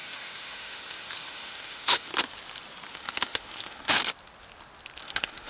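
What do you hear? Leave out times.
A small camp fire under a grill grate crackling, with irregular sharp pops over a soft, steady hiss.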